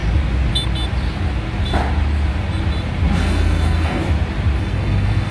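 Motorbike engine running steadily at low speed along a road, a low hum under road and traffic noise, with a few brief faint high-pitched tones.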